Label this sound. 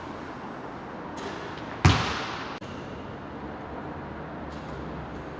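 basketball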